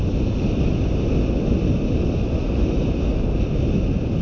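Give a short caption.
Steady rumbling wind noise buffeting a GoPro Hero 4's microphone as a bicycle coasts fast downhill.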